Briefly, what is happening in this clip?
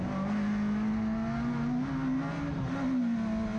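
Citroën Saxo race car's 1.4-litre four-cylinder engine at high revs, heard from inside the stripped cabin.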